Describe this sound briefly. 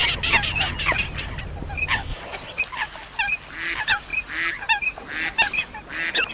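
A flock of common coots with teal and pintail ducks calling, with many short calls overlapping in a continuous chorus.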